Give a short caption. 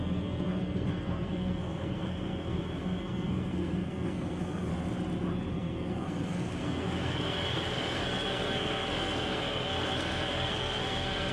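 Homemade brushless (BLDC) electric outboard motor running the boat under way.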